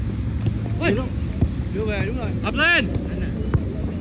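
Soccer players shouting short calls across the field, with two sharp thuds of the ball being kicked, one about one and a half seconds in and a louder one near the end.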